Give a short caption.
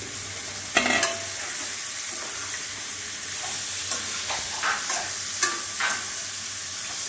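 Chopped spring onions sizzling in a stainless steel kadai while a metal spatula stirs them.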